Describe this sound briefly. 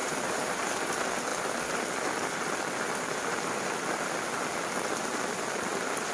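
Heavy rain pouring steadily onto paved lanes, wet ground and an umbrella held overhead.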